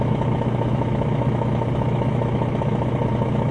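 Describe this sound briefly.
Detroit Diesel Series 60 diesel engine of an MCI D4000 coach running at a steady, unchanging pitch, heard from inside the bus, with a steady whine over the engine note.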